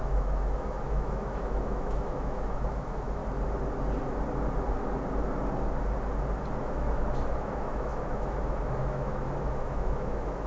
Utena, Lithuania, abandoned building
abandoned soviet military base, buildings with no windows...listening to the distant hum of a city